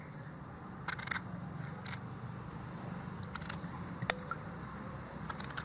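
Kitchen knife cutting a small brinjal (eggplant) held in the hand into wedges: a few crisp, sharp cuts scattered over several seconds, the sharpest about two-thirds of the way through, over a steady low hum.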